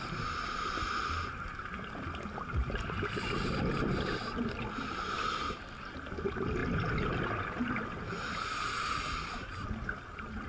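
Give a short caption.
Scuba diver breathing through a regulator underwater.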